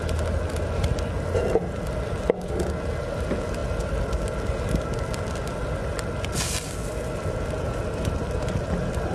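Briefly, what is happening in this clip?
Pot of ramen broth boiling hard, with steady bubbling and sizzling and a fire crackling under it. Metal tongs stir the noodles.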